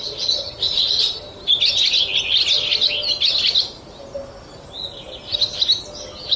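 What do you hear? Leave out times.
Birds chirping in bursts of rapid, high calls.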